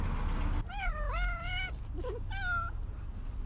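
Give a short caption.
Stray cats squabbling at a shared food bowl: a cat gives a drawn-out, wavering meow.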